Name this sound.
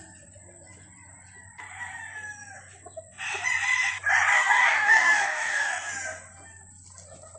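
rooster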